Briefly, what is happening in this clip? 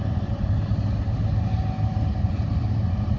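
Gleaner S67 combine harvester running steadily while harvesting soybeans: a constant low engine drone with a faint steady whine above it.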